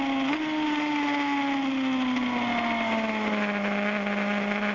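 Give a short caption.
2007 Suzuki GSX-R1000 K7's inline-four engine at full lap speed on track. Its note falls and climbs again several times as the throttle is rolled off and opened through the corners.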